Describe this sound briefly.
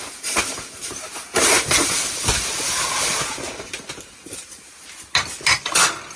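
Irregular rustling, knocks and sharp clicks, as of things being handled at close range.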